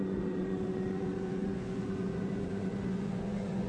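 Outboard engines of a center-console boat running at steady cruising speed, holding one even pitch, over the rush of water and wind along the hull.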